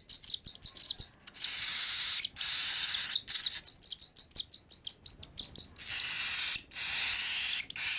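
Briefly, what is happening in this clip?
Three-week-old cockatiel chick giving harsh, hissy food-begging calls while being hand-fed. The calls come in runs of rapid pulses with brief pauses.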